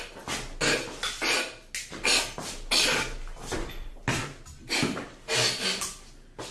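Irregular knocks, shuffles and rustling from a person moving about close to the microphone in a small room.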